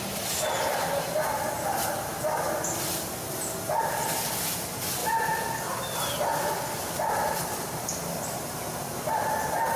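A dog barking repeatedly, short calls coming roughly once a second with irregular gaps.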